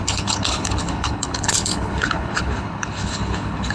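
Scissors snipping open a small plastic spice packet: a quick run of sharp clicks and crinkles, the loudest a little before halfway, then fainter rustles as the packet is handled.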